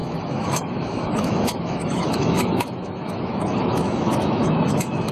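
Irregular light clicks and scrapes of a steel feeler-gauge blade being worked in and out of the valve clearance between a motorcycle engine's rocker adjusting screw and valve stem, over steady background noise. This is the clearance check of the not-yet-adjusted exhaust valve on a Honda Biz 125's single-cylinder engine.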